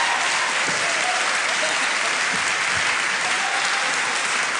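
Audience and panel applauding, a steady dense clapping.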